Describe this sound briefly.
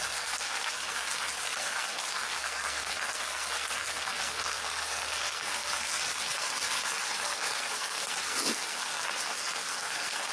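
Bacon-wrapped pork tenderloin frying in oil in a metal skillet: a steady crackling sizzle.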